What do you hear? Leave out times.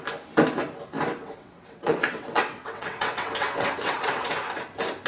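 A wing nut being turned off a threaded stud by hand on an aluminium storm-shutter panel.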